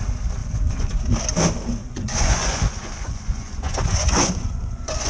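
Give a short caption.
Water slapping and splashing against the hull of a small drifting dory in short surges, over a low rumble of wind on the microphone.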